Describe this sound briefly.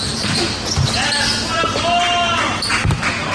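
A men's indoor volleyball rally: several sharp hits of the ball.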